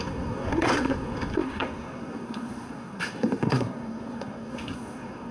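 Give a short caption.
Pneumatic impact wrench tightening a motorcycle countershaft sprocket nut in short bursts.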